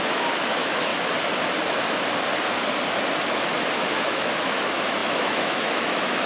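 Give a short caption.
Kravice waterfalls on the Trebižat river, many cascades pouring over tufa ledges into a pool: a steady, even rush of falling water.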